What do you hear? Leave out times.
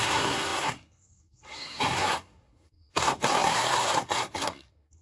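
Cordless drill driving screws into wooden blocking between deck joists: a long run.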